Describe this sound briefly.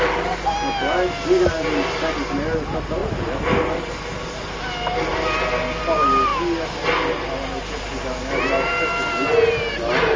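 Steam locomotive whistle, pulled by its cord in the cab.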